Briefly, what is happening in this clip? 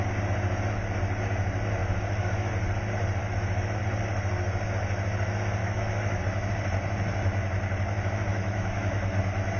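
Motor and rotor of a T580 single-rotor RC model aircraft, heard through its onboard camera in flight: a loud, steady, unchanging drone with a strong low hum.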